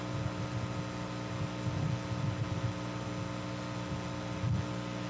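Steady low electrical mains hum with several evenly spaced tones, picked up through the microphone and sound system. There is a faint low bump about four and a half seconds in.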